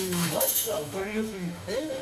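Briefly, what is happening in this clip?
Voices talking.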